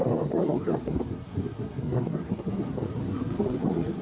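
Wind buffeting the microphone in irregular gusts: a low, rumbling rush that swells and dips.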